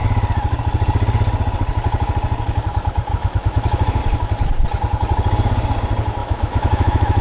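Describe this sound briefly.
Royal Enfield Himalayan's 411 cc single-cylinder engine thumping steadily at low revs as the motorcycle rides slowly over a rough dirt track. A few sharp knocks come through.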